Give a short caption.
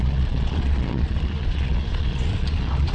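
Wind buffeting a mountain biker's microphone while riding a dirt trail, a steady low rumble with tyre noise and a few short knocks from the bike going over bumps.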